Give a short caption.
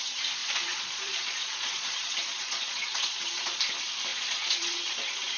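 Pork crépinettes frying in hot oil in a pan, browning: a steady sizzle with a few sharp pops and crackles scattered through it.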